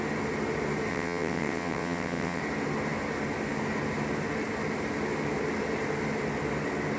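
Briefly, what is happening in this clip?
Steady hum of ventilation or air-conditioning fans in a large metal building, carrying a few fixed tones.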